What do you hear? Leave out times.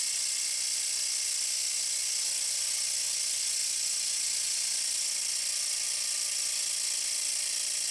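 Small alcohol-fired Stirling engine running steadily with a high mechanical whirr while it drives a small generator.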